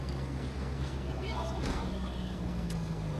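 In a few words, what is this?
car engine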